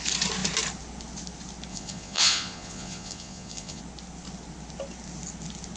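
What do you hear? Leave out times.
Wood struck with heavy blows.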